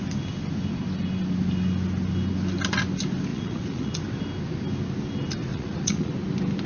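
A steady low hum with a few short light clicks and scrapes as a spoon works in a small jar during eating.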